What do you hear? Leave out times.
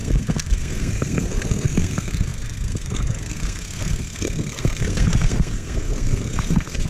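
Mountain bike descending a dirt forest singletrack: a steady low rumble of tyres and trail vibration, with frequent clicks and knocks as the bike rattles over roots and rocks.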